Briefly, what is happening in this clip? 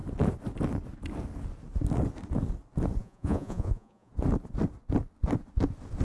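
Fingers and long pointed nails scratching and rubbing fast through hair and over the scalp in a vigorous scalp massage: rapid, irregular rustling strokes, with a few brief pauses.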